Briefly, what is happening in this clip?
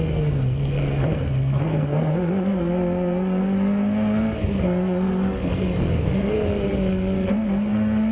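Rally car's engine heard from inside the car, pulling hard at high revs.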